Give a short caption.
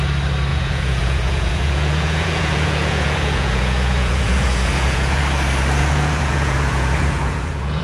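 Off-road 4x4 engine running as the vehicle crawls through deep mud and ruts.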